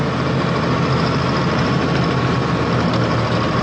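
Vehicle engine running with a steady low hum, heard on board as the vehicle drives along a gravel road.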